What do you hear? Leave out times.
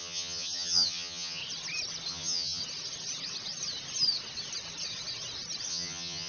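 A group of white-eyes (pleci) chattering and singing together, with many overlapping thin, high chirps and quick twittering phrases and no break.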